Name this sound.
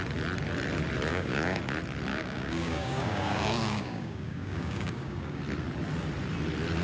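pit bike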